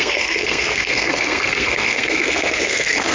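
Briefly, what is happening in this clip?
Water running and splashing steadily from a public village fountain into a stone trough, growing gradually louder.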